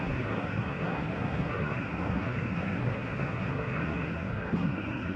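Steady, continuous roar of a glassblowing studio's gas furnace and burners running.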